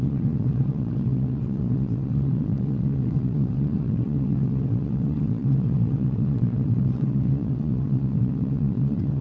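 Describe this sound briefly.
Steady, loud cabin rumble of an Airbus A330-200 airliner in flight: engine and airflow noise heard from inside the passenger cabin.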